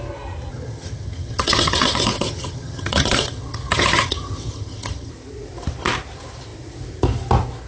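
Hard plastic toy kitchen pieces handled by hand: a quick run of rattling clicks about one and a half seconds in, then a few separate plastic clicks and knocks as a small plastic toy stove is picked up and set back down on the table.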